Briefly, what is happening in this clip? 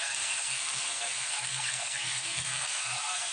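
Chicken necks sizzling in a metal wok with onion and garlic, stirred now and then with a spatula, with a few sharp knocks of the spatula against the wok.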